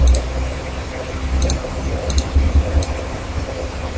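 Computer mouse buttons clicking about four times, each click a quick press and release, over a low steady rumble.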